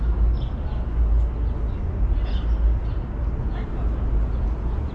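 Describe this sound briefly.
Street ambience with a steady low rumble of city traffic.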